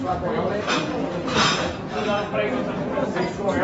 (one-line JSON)
{"title": "Losbon, Rua Augusta, Baixa district - around lunch time in a coffee house", "date": "2013-09-06 12:21:00", "description": "very busy coffee house/bakery/patisserie during lunch time. packed with locals having light meals and coffee at the counter. others just dropping by to pick up cake orders. plenty of adrift tourist, not really knowing what to order, discussing options.", "latitude": "38.71", "longitude": "-9.14", "altitude": "22", "timezone": "Europe/Lisbon"}